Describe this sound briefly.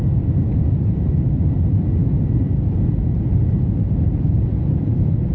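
Steady low rumble inside the cabin of a Boeing 747-400 as it taxis: engine noise at low thrust mixed with the roll of the wheels.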